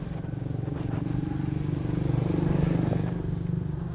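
A motor vehicle's engine passing by: a low steady hum that grows louder to a peak about two and a half seconds in and then begins to fade.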